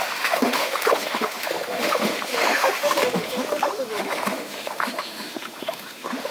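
Pond water splashing and sloshing in irregular bursts as men wade and work a fishing net in shallow muddy water, with voices talking and calling over it.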